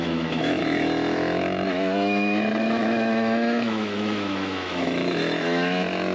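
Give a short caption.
Derbi 50cc two-stroke motorcycle with a 70cc Metrakit Pro Race kit and KRM silencer, ridden hard.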